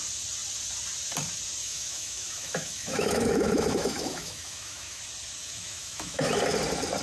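Small Yamaha 3 hp outboard being pull-started: two pulls of the recoil starter, about three seconds apart, spin the engine over briefly and it does not catch, as it has sat unused for a long time. Two light clicks come before the first pull.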